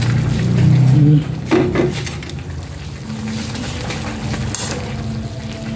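Fish sauce pouring from a bottle into a simmering pan, stopping abruptly about a second in. A metal spatula then clinks and scrapes as it stirs the pan, over a light sizzle.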